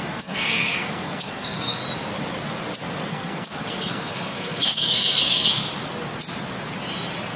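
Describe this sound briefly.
Birdsong.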